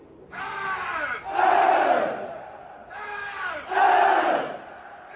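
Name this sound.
crowd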